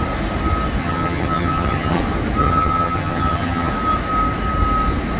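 A construction vehicle's reversing alarm beeps repeatedly with a single high tone. It is heard at a distance over a steady low rumble of building-site noise.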